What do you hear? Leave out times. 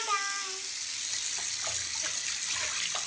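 Bathtub filling from the tap, water running steadily into the tub.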